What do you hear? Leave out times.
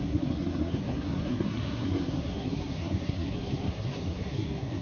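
A debris flow of mud, sticks and logs moving down a dry creek bed, a steady low rumbling rush that does not let up.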